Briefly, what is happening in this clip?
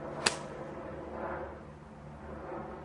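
A golf iron striking the ball from the rough.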